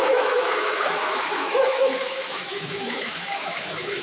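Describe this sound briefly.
Stream water flowing steadily.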